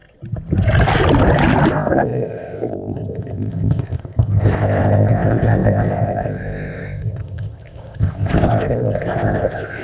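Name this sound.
underwater bubbles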